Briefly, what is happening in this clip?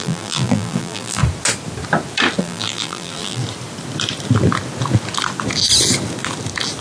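Kitchen knife slicing a tomato on a plastic cutting board: irregular sharp clicks and crunches as the blade cuts through and taps the board. Later, paper towel and cheese wrapping crinkle as mozzarella slices are handled.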